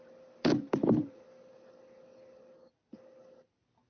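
Three quick knocks or bumps close to a microphone, about a second in, over a faint steady hum.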